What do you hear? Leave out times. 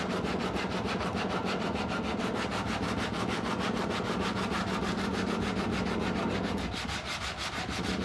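Hand-sanding with sandpaper along the chamfered edge of a cambará hardwood table leg, in rapid back-and-forth strokes. The sanding clears the splintered edge left by planing.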